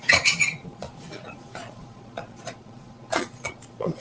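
Handheld can opener working on metal cans as their lids come off: a string of faint, irregular small clicks and ticks.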